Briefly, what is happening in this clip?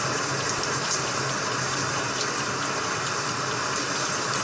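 Steady rushing rain from an ambient rain-sound track, with a few faint sharp pops.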